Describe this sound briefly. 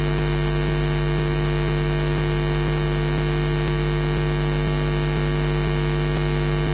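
Steady electrical hum and hiss on a nest webcam's audio feed: several constant tones over a haze of static at an unchanging level.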